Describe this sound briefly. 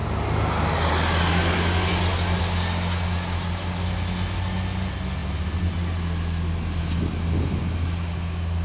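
Car engine idling close by with a steady low hum.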